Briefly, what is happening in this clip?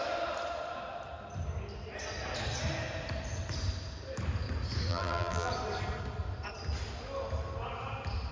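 Basketball bouncing on a hardwood gym floor during a game: a run of dribbles and other knocks, echoing in a large hall, with players' voices calling out between them.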